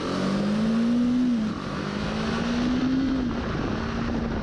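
BMW G 310 GS's single-cylinder engine accelerating through the gears: the pitch climbs, drops at an upshift about one and a half seconds in, climbs again to a second shift, then holds steady.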